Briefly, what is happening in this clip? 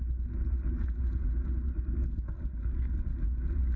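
Mountain bike riding down rocky dirt singletrack, recorded on a GoPro: a steady wind rumble on the microphone with tyre noise and scattered knocks and rattles from the bike going over rocks.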